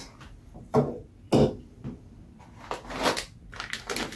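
Unboxing handling sounds: a few short knocks, the loudest about one and a half seconds in as a small control box is set down on the tabletop, then the crinkle of a small plastic bag being picked up and handled near the end.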